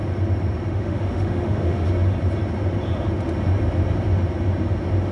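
Steady interior drone of a Bombardier Challenger 350 business jet on final approach: the twin Honeywell HTF7350 turbofans and airflow, with a strong deep hum, unchanging throughout.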